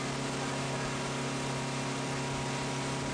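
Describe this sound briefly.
Motorboat engine running at a steady cruising speed with a constant drone, with water rushing past the hull and wind noise.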